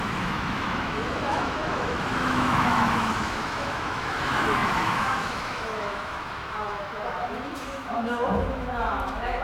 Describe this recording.
narrow Autobahn underpass, a group of cyclists stop in order to let pedestrians walk through. Sound of passing-by cars, (Sony PCM D50)